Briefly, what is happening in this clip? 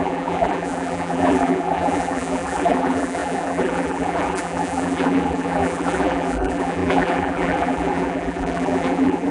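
Inside a JR East E217-series commuter train running at speed through an underground tunnel and passing stations without stopping: a steady loud rumble of wheels and traction motors.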